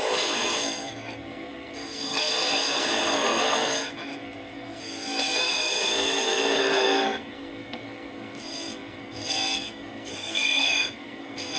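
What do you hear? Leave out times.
A wood lathe runs with a steady hum while a hand-held turning chisel cuts into the spinning wooden blank, making a scraping hiss.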